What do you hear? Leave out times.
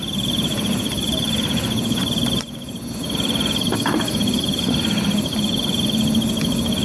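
Night insects, crickets among them, chirping in a steady pulsing chorus at several pitches.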